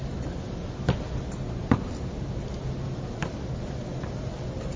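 A basketball bouncing on a concrete court, three sharp, unevenly spaced bounces, over a steady low hum.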